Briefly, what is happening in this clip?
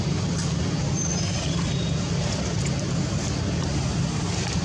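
Steady low background rumble like distant traffic.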